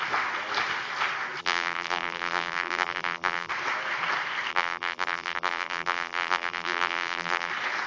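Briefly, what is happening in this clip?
Long, steady applause from the members of a parliament, many hands clapping without a break, following the close of a speech.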